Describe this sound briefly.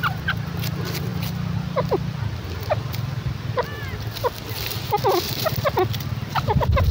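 Grey francolin giving soft, scattered clucking notes, a few at a time.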